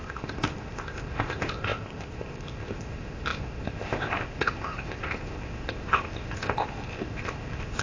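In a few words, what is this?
chewing gum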